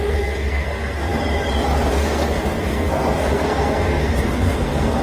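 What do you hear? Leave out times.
Freight train of autorack cars rolling past close by: a steady rumble of steel wheels on rail, with a wheel squeal that comes and goes.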